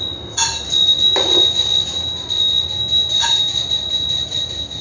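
Coriander seeds poured from a steel spoon into an empty nonstick kadai, a brief rattle of seeds landing about half a second in, with a couple of faint knocks later. A steady high-pitched whine runs under it almost to the end.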